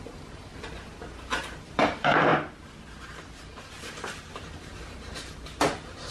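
Scissors snipping paper a couple of times, then a short loud clatter as the scissors are set down on a wooden table, followed by faint paper handling and one more click near the end.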